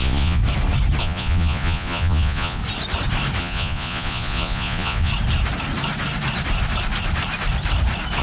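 Spinning reel being cranked during a retrieve: a steady fine rasping with rapid, even ticks from the turning rotor and gears, over a low rumble.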